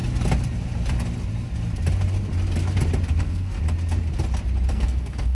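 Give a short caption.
A vehicle's engine running hard, heard from inside the cabin while lapping a dirt track.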